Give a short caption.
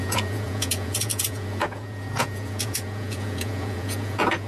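Small clicks and knocks of hand tools and wood being handled on a workbench (a square and pencil on a wooden block, a small clamp, metal calipers and drill bits), over a steady low hum.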